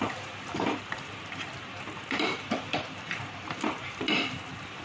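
Wooden spatula stirring and scraping through thick coconut-milk prawn curry in a frying pan, in several separate strokes, over a faint steady sizzle from the simmering curry.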